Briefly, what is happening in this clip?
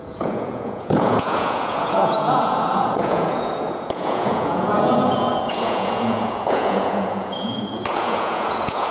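Pelota ball being struck by hand and rebounding off the court walls and floor during a rally: repeated sharp, echoing smacks in a large hard-walled hall, mixed with voices from players and spectators.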